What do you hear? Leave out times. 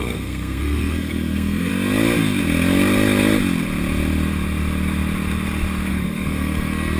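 Pitbike engine running and revving up and down over a rough dirt trail.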